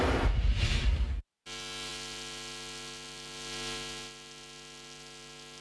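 A loud rushing transition sound over the news logo that cuts off about a second in. It is followed by a steady electrical mains hum with many even overtones on the amateur video's soundtrack.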